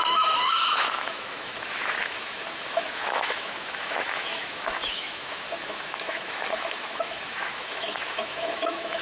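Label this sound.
jungle fowl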